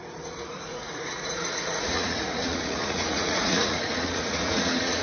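KitchenAid electric hand mixer running with its wire whisk attachment in a bowl of heavy cream, whipping it toward stiff peaks. The motor runs steadily, growing louder over the first two seconds or so.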